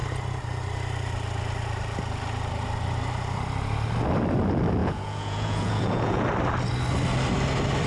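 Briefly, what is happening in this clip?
Motorcycle engine running on the move, with wind rushing past.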